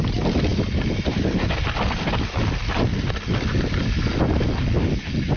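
Mountain bike descending a rough downhill dirt trail: a dense, steady rush of wind on the microphone with the rumble of tyres and many small knocks and rattles from the bike.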